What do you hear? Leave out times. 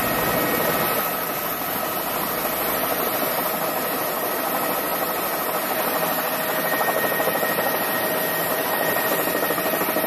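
Helicopter turbine and rotor running steadily, heard from inside the cabin: a rushing noise with steady high whines, as the helicopter descends to land.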